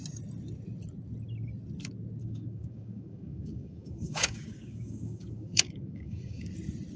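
A few sharp clicks from a spinning reel being handled and its handle knob fitted, with the loudest click about five and a half seconds in, over a steady low rumble.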